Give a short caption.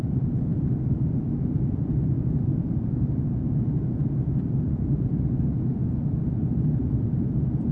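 Steady low rumble of an Airbus A330-900neo in flight, heard from inside the economy cabin: its Rolls-Royce Trent 7000 engines and airflow, even in level with a faint low hum in it, shortly after takeoff.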